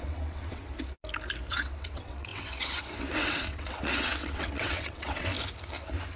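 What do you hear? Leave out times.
Close-up crunching of freezer frost in irregular bursts, over a low steady hum.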